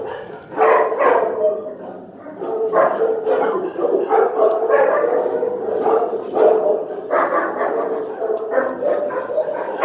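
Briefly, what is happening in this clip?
Shelter dogs barking and yipping almost without pause, many barks overlapping.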